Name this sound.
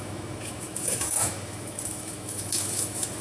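scissors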